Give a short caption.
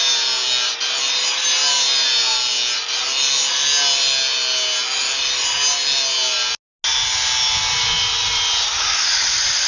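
Angle grinders grinding a steel chainsaw bar: a loud steady grinding hiss over a motor whine that dips and rises as the disc bites into the steel.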